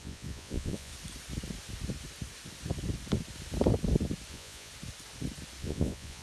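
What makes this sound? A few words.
cough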